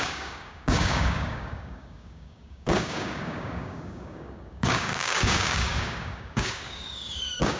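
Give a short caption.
Fireworks going off in quick succession, sharp bangs and booms.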